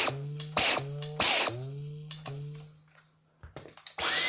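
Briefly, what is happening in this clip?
Dyson V10 cordless vacuum's motor blipped on by the trigger.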